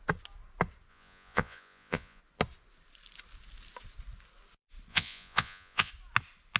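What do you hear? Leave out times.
Wood being chopped with an axe.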